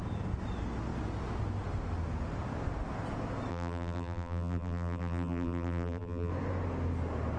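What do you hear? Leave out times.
Exhaust of a Mercury Cougar with a Trubendz catback quieted by a Dynomax Super Turbo muffler, as the car pulls away and accelerates through the gears in several rising revs.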